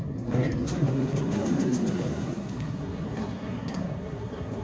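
Singapore MRT train standing at a station with its doors sliding open: a rise in rumble and clatter about half a second in, with a few clicks, over the carriage's steady low hum.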